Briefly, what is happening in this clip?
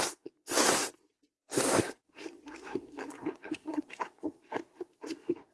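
Close-miked eating of ramen.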